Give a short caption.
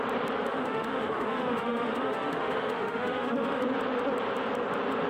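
Dense, steady buzzing of a large mass of honeybees clustered on an exposed hanging nest.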